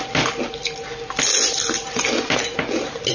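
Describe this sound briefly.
Irregular crunching and chewing of a crispy rice cake topped with avocado and salad, with a fork clinking on the plate now and then, over a faint steady hum.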